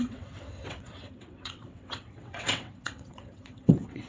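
Close-up eating sounds: people chewing spicy pasta eaten by hand, a run of small scattered mouth clicks, with a sharper knock about four seconds in.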